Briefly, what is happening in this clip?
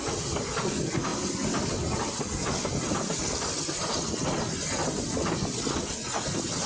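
Steam locomotive hauling a train, heard from the window of a coach behind it: exhaust beats in a quick, even rhythm over the rumble and clatter of the coaches' wheels on the rails.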